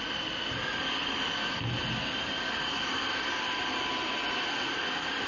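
Tineco S5 cordless wet-dry floor washer running steadily as its roller head is pushed over a tile floor, with one short knock about two seconds in.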